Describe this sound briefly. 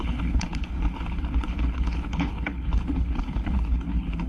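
Mountain bike ridden over a leaf-covered dirt track, heard from a camera mounted on the bike: steady low wind buffeting and tyre rumble, with frequent small clicks and rattles from bumps.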